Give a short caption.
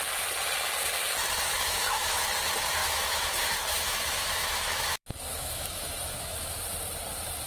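Freshly added cut vegetables (spring-onion stalks, thin aubergine and beans) sizzling loudly in hot mustard oil in an aluminium kadai, with light clicks and scrapes as a metal spatula stirs them.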